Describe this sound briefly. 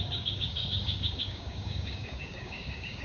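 Wildlife chorus.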